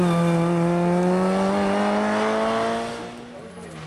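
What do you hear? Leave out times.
Race car engines on a hill climb, about five cars in turn.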